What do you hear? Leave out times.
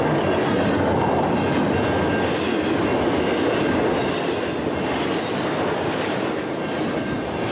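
Steel wheels of double-stack intermodal container cars rolling past at track speed.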